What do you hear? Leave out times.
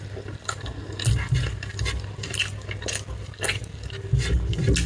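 Close-up chewing and mouth sounds of someone eating chicken biryani by hand, with fingers picking rice and tearing chicken on a plate. Many small irregular clicks and smacks.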